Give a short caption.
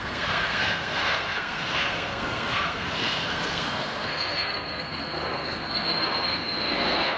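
Jet airliner engines running on the runway.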